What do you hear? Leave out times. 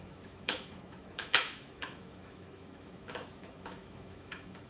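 Hand screwdriver driving screws into the plastic housing of a dry iron: irregular sharp clicks and ticks of the tool and plastic, coming in small clusters.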